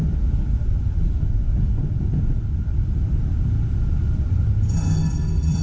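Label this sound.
tram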